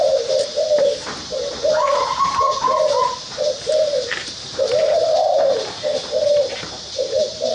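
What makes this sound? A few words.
bird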